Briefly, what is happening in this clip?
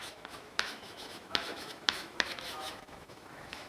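Chalk writing on a chalkboard: scratchy strokes broken by irregular sharp taps as the chalk strikes the board.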